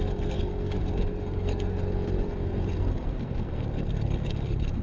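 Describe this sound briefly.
Yamaha Mio i 125 scooter's single-cylinder engine running steadily while riding, with rushing wind over the microphone.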